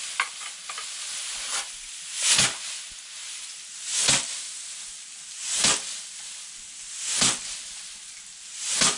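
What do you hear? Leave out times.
Hand threshing of Riceberry rice: a sheaf of stalks is swung down and beaten against a slanted wooden board, each stroke a swish ending in a sharp slap, with grain and straw rattling.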